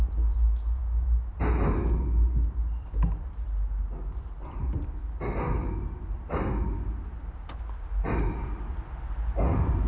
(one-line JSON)
{"title": "Vilnius, Lithuania, abandoned factory", "date": "2018-09-27 12:50:00", "description": "4 tracks at the abandoned factory: contact mics and omni", "latitude": "54.71", "longitude": "25.27", "altitude": "116", "timezone": "GMT+1"}